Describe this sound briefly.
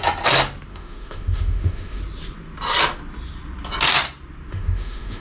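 Thin steel bicycle disc brake rotors clinking as they are handled and one is laid on a scale, as a series of short metallic clinks and rattles.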